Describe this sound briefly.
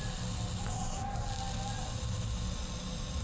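A long, hard drag through a draw-activated e-cigarette, a faint steady airy hiss of breath being pulled in.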